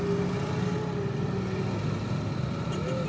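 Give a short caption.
A motor vehicle's engine running steadily at low revs, a small pickup truck on the road.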